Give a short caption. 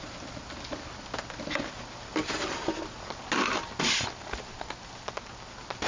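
Camping gear being handled and loaded into an SUV's cargo area: fabric bags and foam sleeping mats rustling, with scattered clicks and knocks.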